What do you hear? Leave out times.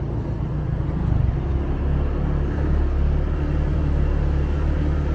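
Motor scooter's small engine running while riding along at a fairly steady speed, its pitch shifting slightly a few times, over a steady rush of road and wind noise.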